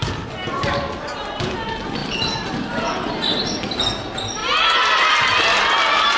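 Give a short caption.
Girls' basketball game on a hardwood gym floor: a ball bouncing in scattered thuds.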